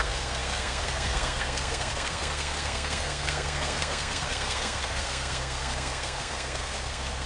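Water pouring from a flume onto a wooden overshot water wheel and splashing off its buckets, a steady rushing patter. A low steady drone runs underneath.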